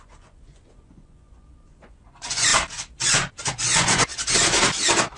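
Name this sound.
impact driver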